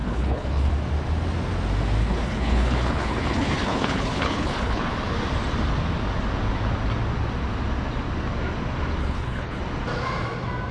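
City street traffic: cars running through an intersection, a steady rumble of engines and tyres.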